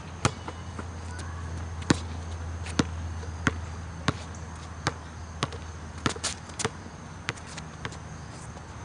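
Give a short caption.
Basketball dribbled hard on an outdoor asphalt court, sharp bounces coming in quick, uneven runs. A low hum rises and fades beneath the bounces.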